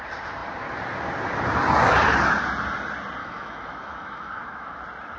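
A car passing by: its road noise swells to a peak a little over one and a half seconds in, then fades away.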